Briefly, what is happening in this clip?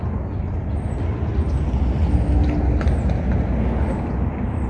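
Outdoor background noise.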